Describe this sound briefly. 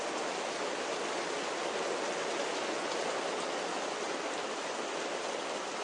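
Rain falling steadily in a storm, an even hiss.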